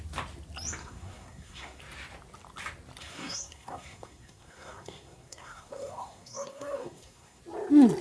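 Short smacking clicks of people eating with their hands, then from about six seconds in a pet animal's drawn-out cries that rise and fall in pitch. The loudest cry comes near the end and slides down in pitch.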